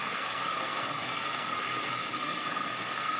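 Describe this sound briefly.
Handheld gas-canister blowtorch burning steadily: a continuous hissing flame with one steady whistle-like tone in it.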